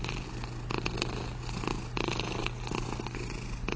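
A long-haired black cat purring steadily, a continuous rapid pulsing rumble.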